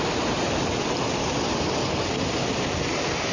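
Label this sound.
waterfall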